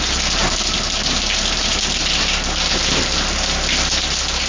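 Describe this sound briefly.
Heavy rain falling steadily outside an open garage, a dense hiss of drops, heard from inside.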